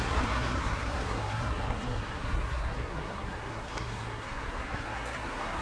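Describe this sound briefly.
Steady street traffic noise: a continuous rumble and wash of passing cars.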